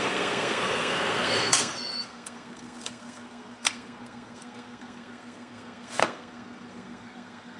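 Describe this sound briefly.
Dempack H25 one-step shrink machine running a shrink cycle.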